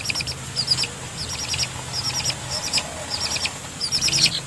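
Birds chirping: short, high notes in quick clusters of four or five, repeating about once a second.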